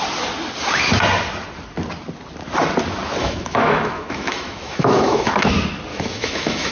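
Groceries being unpacked and set down on a table: about five sharp knocks as items are put down, with paper and plastic wrapping rustling between them.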